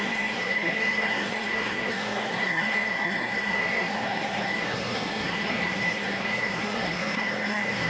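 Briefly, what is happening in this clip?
Helicopter cabin noise in flight: the engine and rotor make a loud, steady drone with a steady high whine.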